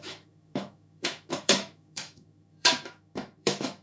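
Wooden draughts pieces knocking onto a wooden board in a quick, irregular series of sharp clicks as a line of moves and captures is played out by hand.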